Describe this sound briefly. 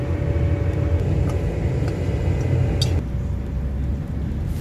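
Vegetables sizzling and being stirred in a pan over a portable gas burner, with a low rumble underneath. The sound cuts abruptly between short takes several times.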